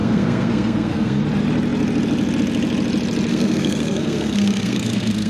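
Porsche 917's air-cooled flat-12 engine running steadily at a low, even pitch, with slight shifts in pitch along the way.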